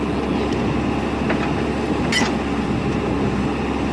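JCB 3DX backhoe loader's diesel engine running steadily while the backhoe arm works, with a brief clatter about two seconds in.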